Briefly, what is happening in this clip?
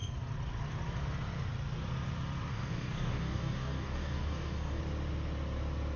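Motorcycle engine running steadily at low speed, heard from the bike itself.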